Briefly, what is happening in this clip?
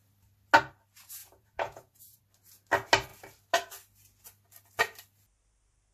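Hand work on an object: a string of sharp clicks and knocks.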